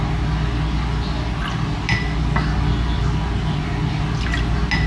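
Sharp clinks of a glass bottle and spoon against a small bowl while rice wine is measured out by the spoonful: one about two seconds in and two close together near the end.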